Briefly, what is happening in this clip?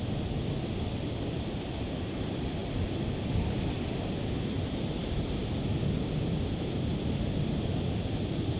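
Ocean surf breaking and washing up a sandy beach: a steady, unbroken rush of waves.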